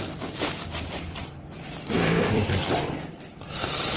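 A knife cutting and tearing open crumpled aluminium foil, crinkling and rasping in short irregular bursts.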